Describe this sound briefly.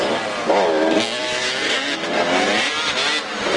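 Several motoball motorcycle engines revving and accelerating on a dirt track, their pitch rising and falling again and again as the riders chase the ball.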